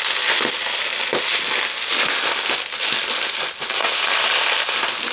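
Bubble wrap crinkling and crackling as it is pulled and ripped at by hand, with a few sharp clicks.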